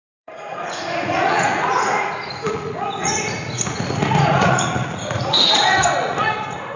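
Basketball game on a hardwood gym floor: the ball being dribbled and sneakers squeaking, mixed with players' shouts, all echoing in the hall. It starts abruptly under half a second in.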